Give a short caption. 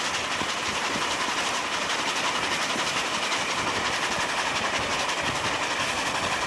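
NSW C36-class steam locomotive 3642 running with its train, heard from alongside as a steady loud rush of exhaust and wheels on the rails.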